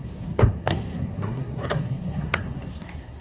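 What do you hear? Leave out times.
Paper game cards being pulled from their box and handled on a desk.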